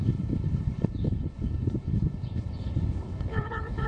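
Wind buffeting the microphone with an uneven low rumble, with a few light taps. Near the end, a brief high voice with a wavering pitch.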